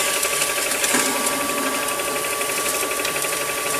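X-Rite DTP41 strip-reading spectrophotometer's transport motor running with a steady whir and a held whine as it draws a colour chart strip through to be read, with a small click about a second in.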